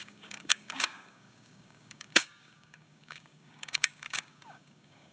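Marines SR01 airsoft rifle firing single shots, short sharp cracks with a strong one about two seconds in. A few more clicks and knocks fall around it.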